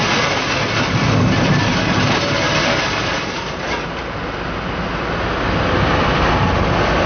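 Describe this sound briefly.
Rail maintenance-of-way machine's diesel engine running as the machine rolls slowly along the track.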